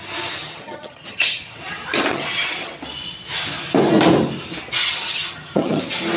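A few sharp knocks and clunks, with rubbing in between, as the metal hydraulic bed-lift fitting is handled and set against the plywood bed panel.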